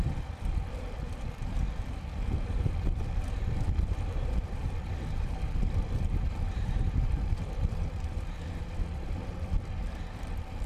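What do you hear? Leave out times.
Wind buffeting the microphone of a handlebar-mounted camera on a moving road bike, a steady low rumble.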